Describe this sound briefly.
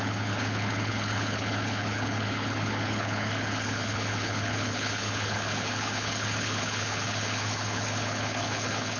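JCB Fastrac 8250 tractor running under steady load while its PTO-driven FAE mulcher shreds bushes and undergrowth, a constant low drone with the hiss of the rotor chipping material.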